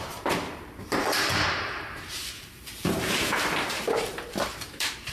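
Knocks and clicks at an entryway door and slippers on a tile floor as a cardboard box and plastic-wrapped groceries are picked up and carried in, with a stretch of packaging rustle about half a second in.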